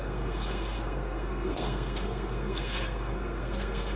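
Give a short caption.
Steady low background hum.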